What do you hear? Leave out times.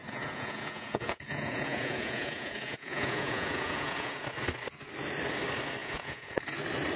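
A knife blade slicing through a block of kinetic sand makes a gritty, crunchy hiss.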